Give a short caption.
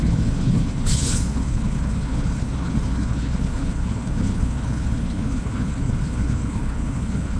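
Steady low drone of a Solaris city bus's engine and drivetrain heard from inside the bus.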